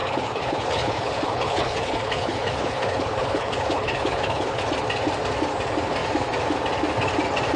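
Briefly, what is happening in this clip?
BR Class 25 diesel-electric locomotive's engine running at low power while the locomotive moves slowly at shunting speed. It is a steady drone with a fast, even throb, growing gradually louder as the locomotive comes closer.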